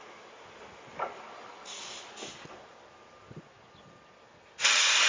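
Choshi Electric Railway car 2001 standing at the platform, venting compressed air: two short hisses, then a longer, louder hiss near the end that fades away.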